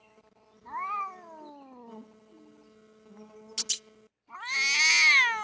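Domestic cats in a face-off yowling: a long call that rises and falls about a second in, then a louder, longer yowl near the end. Two short sharp clicks come just before the loud yowl.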